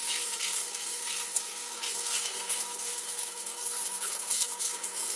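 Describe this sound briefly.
Steam cleaner jetting steam into an ice machine's bin to sanitise it: a loud, steady hiss.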